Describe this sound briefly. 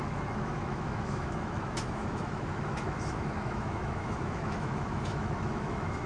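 Steady roar inside the cabin of a Boeing 777-300ER airliner in flight, the mix of engine and airflow noise, with a faint high steady whine.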